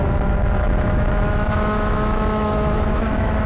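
Senior Rotax Max 125 kart's single-cylinder two-stroke engine running hard at high revs, heard from the driver's helmet; its pitch holds fairly steady with slight rises and dips.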